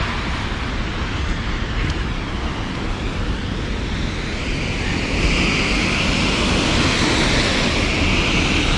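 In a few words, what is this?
car tyres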